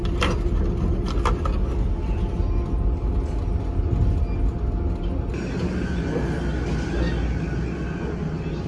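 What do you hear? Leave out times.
Coins clinking and the dial clicking on a coin-operated toothbrush vending machine.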